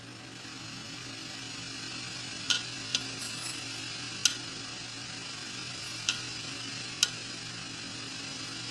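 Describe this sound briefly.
Hard disk drive running with its cover off.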